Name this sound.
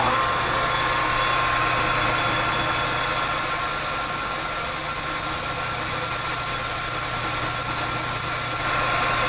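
lathe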